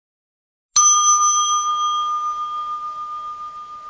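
A single elevator chime ding about a second in: one clear bell tone that rings on and slowly fades with a slight wavering.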